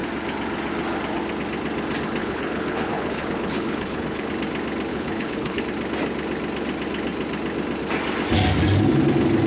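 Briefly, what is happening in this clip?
Kawasaki Mule 3010's three-cylinder diesel engine idling steadily while warming up, waiting for the thermostat to open.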